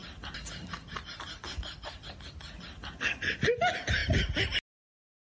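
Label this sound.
laughter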